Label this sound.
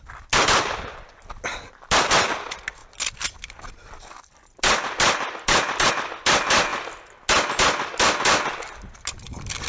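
pistol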